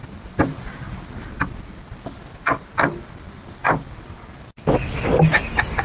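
Small toy wheels with wooden hubs and rubber tyres being set down and handled on a wooden bench: a few sharp, separate knocks in the first four seconds, then a quicker run of small taps and handling noise near the end.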